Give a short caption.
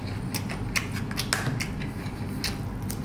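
Close-up eating sounds.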